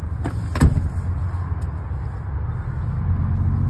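Steady low rumble inside an SUV's cabin, with two sharp knocks, the second louder, both within the first second.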